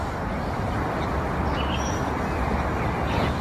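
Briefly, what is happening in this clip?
Steady outdoor background hubbub, a low murmur of distant voices.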